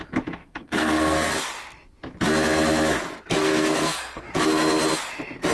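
Red power ratchet with a T20 Torx bit backing out saddlebag latch screws: a steady motor whine in six short runs of about a second each, each run tailing off before the next.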